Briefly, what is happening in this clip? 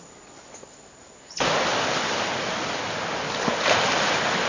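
Rainforest insect whine, one steady high tone, with a few short sharp high calls.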